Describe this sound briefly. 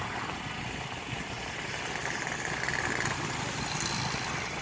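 Road traffic noise heard while riding along with it: motorcycle and car engines with road and wind noise.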